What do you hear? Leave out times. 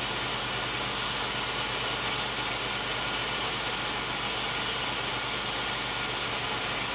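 Timberking B-20 portable bandsaw mill running steadily, its engine driving the band blade while the saw head feeds along a white oak log.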